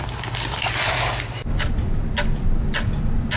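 A few light clicks and rustles as craft things are moved on a tabletop. Then, after an abrupt change about halfway through, a steady clock-like ticking just under two ticks a second over a low hum.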